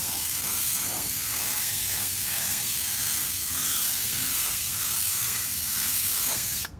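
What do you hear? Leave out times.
Compressed-air spray gun hissing as it sprays mirror-chrome paint.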